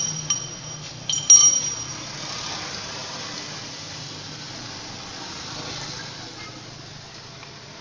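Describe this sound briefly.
Metal clinking and knocking.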